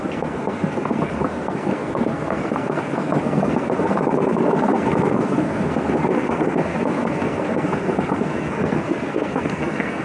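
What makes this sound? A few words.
rain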